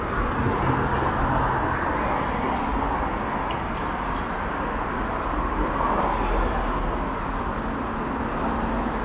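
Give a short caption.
Street ambience heard while riding: a steady wash of road and traffic noise.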